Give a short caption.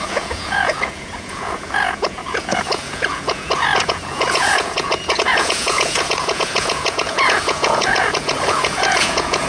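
Breeding colony of pied avocets calling.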